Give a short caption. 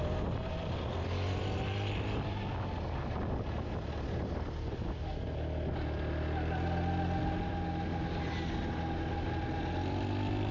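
A motor vehicle's engine running under way, its pitch rising and falling several times as it speeds up and eases off, over steady road noise.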